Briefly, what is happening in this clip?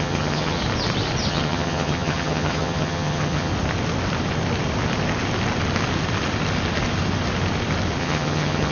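Heavy rain falling steadily on leaves and ground.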